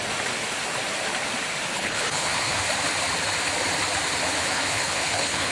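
Jungle stream flowing over rocks, a steady rush of water that grows slightly louder about one and a half seconds in.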